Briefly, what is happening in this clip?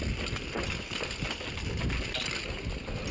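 Mountain bike descending a rough dirt singletrack at speed: a rough, uneven rumble of tyres and frame over the ground mixed with wind buffeting the microphone, and several sharp knocks as the bike rattles over bumps.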